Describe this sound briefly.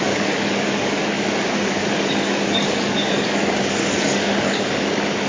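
Steady rushing of a shallow river running over rocks and a weir, heard around a wading angler's legs.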